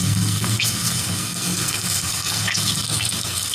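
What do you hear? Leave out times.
Sliced onions frying in oil in a stainless steel saucepan.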